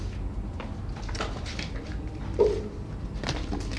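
Hand-labelling of paper flower-pot fireworks: scattered light taps and paper rustles as labels are handled and pressed onto the cones, with a brief duller thump about two and a half seconds in, over a steady low background hum.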